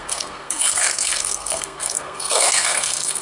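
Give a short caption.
Metal fork stirring and mashing guacamole in a glass bowl.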